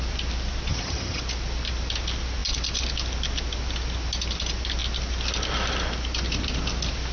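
Computer keyboard being typed on in short runs of keystrokes, over a steady low hum.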